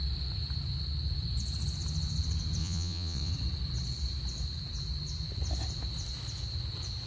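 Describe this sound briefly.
Insects calling.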